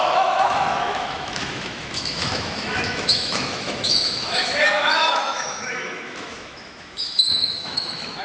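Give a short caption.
Men talking close by in a large, echoing gym, over a basketball being dribbled and bounced on the hardwood court during a game.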